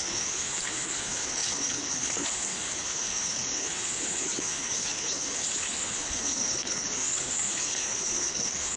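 A chorus of insects: a steady high shrill that rises and falls in pitch about every second and a half, with a few light ticks and one sharp click near the end. The sound cuts off just before the end.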